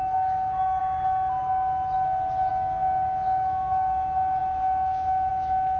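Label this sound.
level crossing alarm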